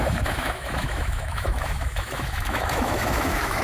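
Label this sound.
fish splashing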